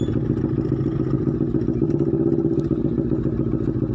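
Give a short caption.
Motorcycle engines running steadily at low revs in a low gear, a continuous pulsing chug, as the bikes crawl over a rough dirt trail.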